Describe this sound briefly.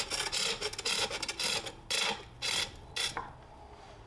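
Forged steel hook tool cutting into a wooden bowl on a pole lathe: a rhythmic train of short scraping cuts, one with each turn of the reciprocating lathe.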